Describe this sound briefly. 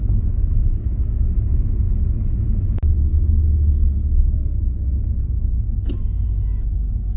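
Steady low rumble of a Mitsubishi Xpander Cross's engine and tyres heard inside the cabin while driving.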